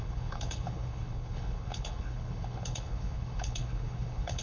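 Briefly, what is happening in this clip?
Sparse computer keyboard key presses and mouse clicks while editing in Blender.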